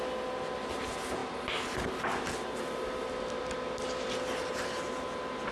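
Steady electrical hum with a few level tones, and a quick cluster of three or four sharp knocks about two seconds in.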